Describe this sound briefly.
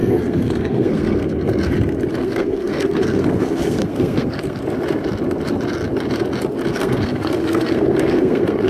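Small wheels of a three-wheeled kick scooter rolling over rough asphalt: a steady rumble with scattered light clicks.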